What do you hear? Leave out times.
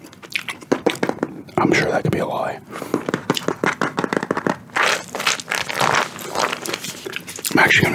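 Close-miked gum chewing with wet mouth clicks, mixed with a jar of dry roasted peanuts being handled in front of the microphone.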